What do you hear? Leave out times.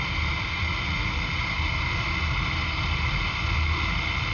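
Motorcycle engine running steadily at cruising speed, heard from the rider's seat, with wind noise over the microphone.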